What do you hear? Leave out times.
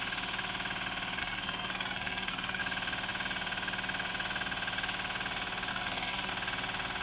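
Heavy-haul rig's diesel engine idling steadily, a constant drone with no change in speed.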